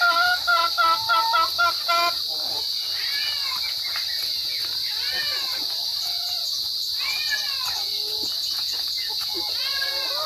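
Chickens calling while pecking at split coconuts: a quick run of short clucks for the first two seconds, then quieter calls that rise and fall, over a steady high-pitched hiss.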